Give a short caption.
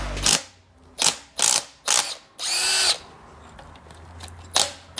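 Hand ratchet wrench clicking in short strokes, some in quick rasping bursts.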